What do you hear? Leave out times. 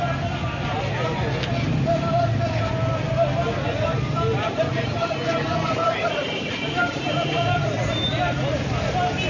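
Dense chatter of a packed street-market crowd, many voices overlapping without a break.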